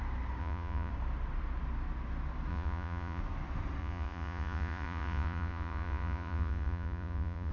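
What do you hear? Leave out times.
Steady low rumble of a car driving through city traffic.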